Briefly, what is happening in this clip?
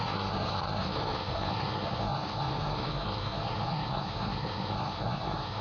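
Foton Lovol TE254 wheeled tractor's small diesel engine running at a steady, constant speed while it pulls a loaded trailer up a steep slope, a low drone with a higher steady whine over it.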